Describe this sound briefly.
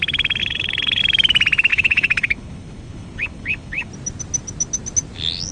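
Domestic canary singing.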